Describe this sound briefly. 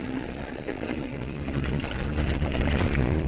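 Wind buffeting the action camera's microphone over the rumble of a Giant Trance full-suspension mountain bike's tyres rolling fast on a dirt trail, with short knocks and rattles from the bike over bumps.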